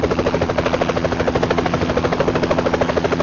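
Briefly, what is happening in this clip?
A rapid machine-gun-like rattle over a steady low drone.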